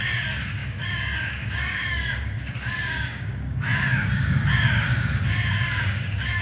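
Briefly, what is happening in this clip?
Crows cawing over and over, harsh calls in quick series.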